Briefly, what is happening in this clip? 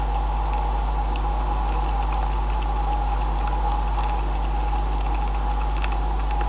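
Steady electrical hum with faint, irregular clicks and crunches of North American beavers chewing on scattered feed.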